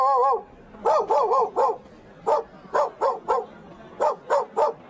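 A dog barking: a long wavering cry at the start, then quick runs of three or four short barks with brief pauses between them.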